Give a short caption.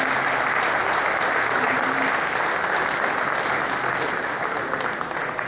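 Audience applauding.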